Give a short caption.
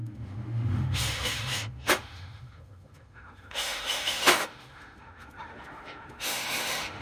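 Electric drill driving screws through sheet metal in short runs, about five bursts of whirring and grinding, several of them ending in a sharp snap as the screw bites home.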